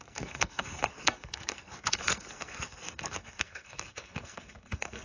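Paper bills rustling and a clear plastic binder pouch crinkling as cash is pushed into it by hand, in many irregular small crackles.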